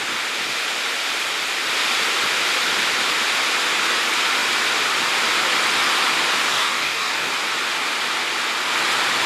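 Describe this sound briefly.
A steady, loud rushing noise with no rhythm or distinct events, strongest in the upper-middle range, stepping slightly louder or softer a few times.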